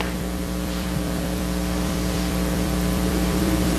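Steady low electrical hum, slowly growing a little louder, with a faint tick just after the start and another about a second in.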